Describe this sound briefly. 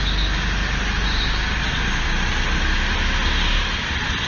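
Go-kart heard from on board at racing speed on an indoor track: a loud, steady rumble of engine, rolling and wind noise.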